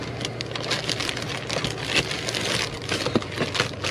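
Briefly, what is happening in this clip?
Plastic bags and wrappers crinkling and crackling as dumpster trash is rummaged through with gloved hands and a grabber tool, a constant stream of small clicks and rustles. A steady low hum runs underneath.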